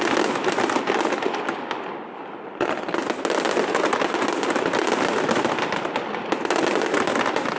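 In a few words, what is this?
fireworks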